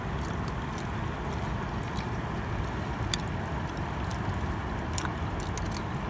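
A metal spoon making a few faint clicks and scrapes as it cuts into a soft stuffed tomato, with quiet chewing, over a steady low background rumble.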